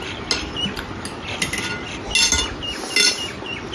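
Metal forks clinking and scraping against plates while eating, with two loud, ringing clinks a little under a second apart past the middle.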